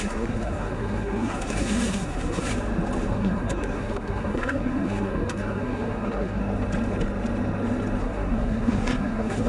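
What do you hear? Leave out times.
Steady machinery hum inside a hyperbaric chamber, with a low drone and several held tones. Scattered knocks and rustles come from bags and gear being handled at the steel hatch.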